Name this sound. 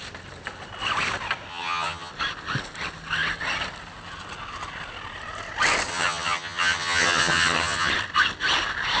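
RC car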